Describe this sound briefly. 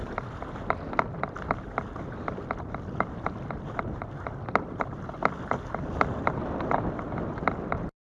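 A pedal-driven fishing kayak under way.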